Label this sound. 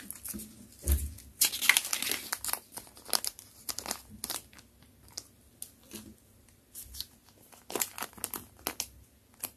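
plastic bag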